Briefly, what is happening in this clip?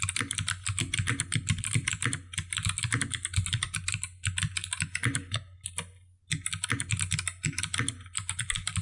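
Fast typing on a 60% mechanical keyboard with Kailh BOX Thick Click Jade clicky switches, in a carbon fiber plate and weighted aluminium case.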